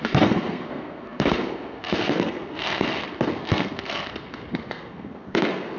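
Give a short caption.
Fireworks display with aerial shells going up and bursting in a string of loud, irregular bangs and bursts of crackling.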